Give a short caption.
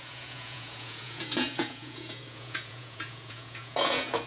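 Chicken frying in a stainless steel pot, a steady sizzle that slowly fades.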